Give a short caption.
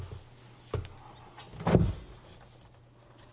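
Hands working on a jet ski engine in its hull.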